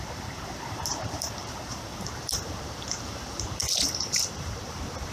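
A few scattered short clicks and crunches of hands working close to the microphone, with the loudest cluster about three and a half seconds in, over a faint steady background.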